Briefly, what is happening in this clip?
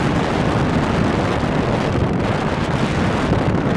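Strong wind blowing across the microphone: a loud, steady rush of noise with no let-up.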